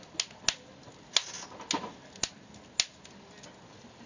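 Wood campfire crackling: irregular sharp pops, the loudest and most frequent in the first three seconds, then lighter, scattered ticks.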